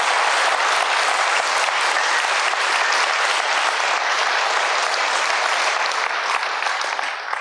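Large audience applauding, a dense, steady clapping that dies away near the end.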